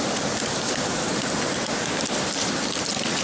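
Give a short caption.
Roll film being loaded into a medium-format film camera: small clicks and rattles as the spool and camera back are handled, over a steady hiss.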